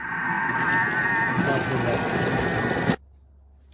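Bimby (Thermomix) food processor blending cooked fava beans and roasted tomatoes into a thick purée: a motor whine that builds up over the first second, runs steadily, then stops abruptly about three seconds in.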